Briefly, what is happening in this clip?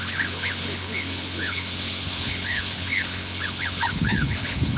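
Goslings peeping.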